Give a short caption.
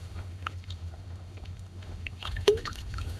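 Shallow seawater splashing and trickling as a hand reaches into a rock pool and lifts out a sea cucumber. There are small wet clicks and drips throughout.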